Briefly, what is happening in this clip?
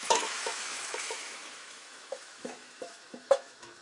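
Fried pork sizzling as it is tipped and scraped from a hot frying pan into a steel pot.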